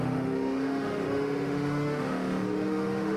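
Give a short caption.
Ford 408 cubic-inch stroker V8, built on a 351 Cleveland block, running on an engine dyno under load.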